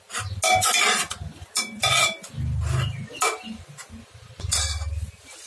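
Steel ladle scraping and clinking against the inside of a stainless steel pressure cooker while stirring thick cooked urad dal: a handful of irregular metallic knocks and scrapes, with dull low thuds in between.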